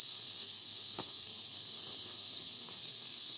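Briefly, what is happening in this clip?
Cicadas in a summer forest, a loud steady high-pitched buzzing chorus that holds an even pitch and level without a break.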